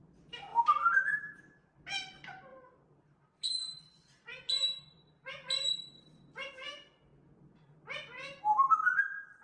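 African grey parrot talking in mimicked human words, such as "here you go" and "treat treat", in a string of separate calls. Three short high whistled notes come about three and a half to five and a half seconds in, and rising whistled glides come near the start and near the end.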